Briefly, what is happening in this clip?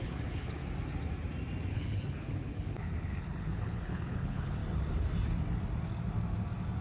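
Road traffic heard from a moving car: a steady low rumble of engine and road noise, with a couple of brief high squeaks early on.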